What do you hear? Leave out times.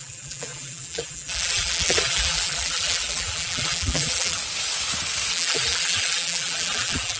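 Glass noodles stir-frying in a nonstick pan.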